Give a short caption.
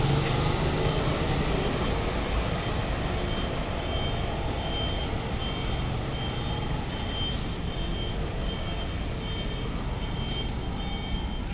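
Steady city traffic noise: vehicles running on nearby streets.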